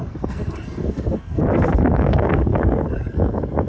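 Wind rumbling on the microphone, with a stretch of indistinct talk in the middle.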